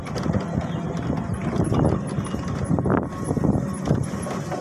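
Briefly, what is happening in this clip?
Motorcycle riding along a sandy dirt road, its running mixed with rushing wind on the microphone and frequent irregular knocks.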